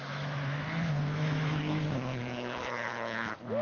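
Rally car engine running hard on a stage road. Its note steps up about a second in, then falls away at about two seconds as the driver changes gear or lifts. The sound cuts off abruptly near the end and another engine comes in.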